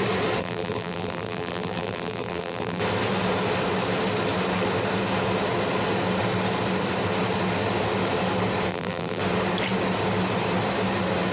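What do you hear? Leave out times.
Steady hum of a kitchen range hood fan.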